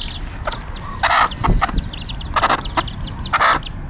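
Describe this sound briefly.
Backyard chickens clucking: a string of short calls.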